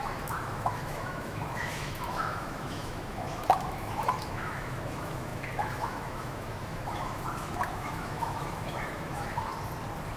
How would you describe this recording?
In an underground mine, sound of water spilled in the slope, and drops in a puddle.